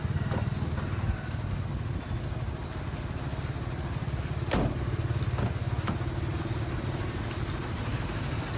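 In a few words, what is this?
engine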